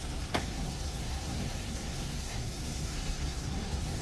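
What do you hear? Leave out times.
Gatte (gram-flour dumplings) deep-frying in hot oil in a kadhai: a steady sizzle.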